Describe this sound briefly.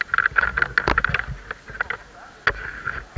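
Scattered sharp cracks and knocks of an airsoft game, irregular rather than a rapid burst.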